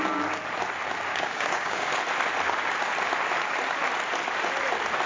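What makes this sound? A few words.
applause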